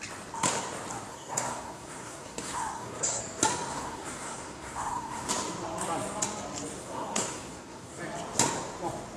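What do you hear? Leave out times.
A badminton footwork drill on a tiled court.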